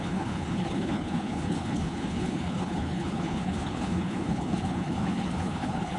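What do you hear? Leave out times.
Kubota DC-105X combine harvester running loud and steady, its diesel engine holding one constant speed with no changes in pitch.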